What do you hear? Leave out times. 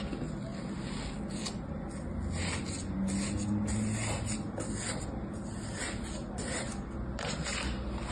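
Kinetic sand being scraped, cut and broken apart with a plastic scoop and fingers in a plastic tray: continuous soft scraping and crumbling, with a few sharp clicks.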